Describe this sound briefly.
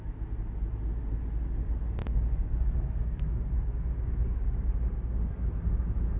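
Steady low rumble of a Peugeot 508 estate cruising at about 100 km/h, heard from inside the cabin: road and engine noise.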